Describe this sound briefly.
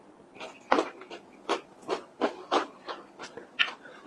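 Close-up chewing and crunching of a chocolate cream dessert with chopped nuts, many sharp crunchy clicks throughout.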